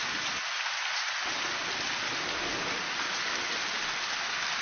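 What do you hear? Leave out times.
Steady rain falling on leaves, an even hiss of drops, with low rumbles of distant thunder swelling and fading underneath several times.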